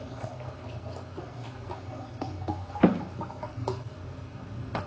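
Juice poured from a carton into a glass jar mug, a faint trickling pour with scattered small clicks and one louder knock about three seconds in.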